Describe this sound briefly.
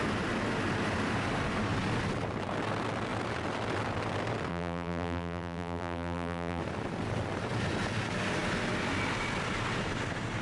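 A car accelerating hard at highway speed, heard from inside the cabin: a loud, steady roar of engine, wind and road noise, with a faint whine slowly rising in pitch.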